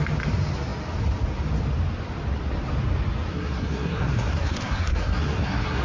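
Low, fluctuating rumble of outdoor city background noise, with a few faint clicks soon after the start.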